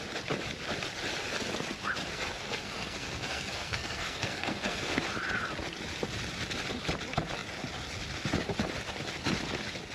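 Mountain bike descending a steep trail over fallen leaves: tyres crunching and sliding through the leaves while the bike rattles and clatters over bumps. Three brief high squeals cut through the noise.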